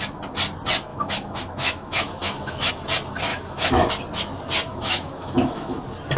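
Peeling a potato: quick rasping scrape strokes of a blade against the skin, about four a second, with a duller knock about three and a half seconds in and another near the end.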